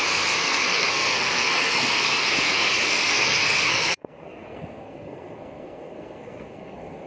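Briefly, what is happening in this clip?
Rain falling in a steady, unbroken hiss.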